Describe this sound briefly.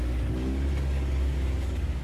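Cars launching in a street race, one a Honda CR-X: engines rumble at the line.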